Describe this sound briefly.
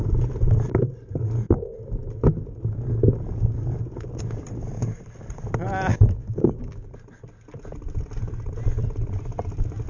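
Rumble and wind noise of a mountain bike ridden fast down a dirt singletrack, picked up by a camera mounted on the bike.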